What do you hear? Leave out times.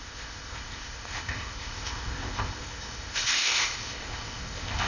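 A few soft knocks and a short clatter around a lidded frying pan on a gas stove.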